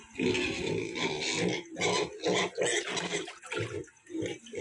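Duroc–Large White cross pigs grunting and calling in a quick run of short calls, several a second, thinning out near the end.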